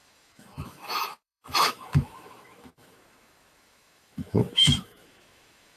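Short bursts of breath or mouth noise close to a microphone, in three brief clusters about a second in, around two seconds and near the end, each a quick hiss with a low thump.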